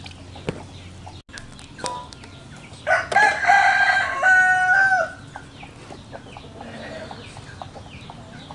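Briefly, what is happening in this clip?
Water splashing and sloshing in a plastic basin as eggplants are washed by hand.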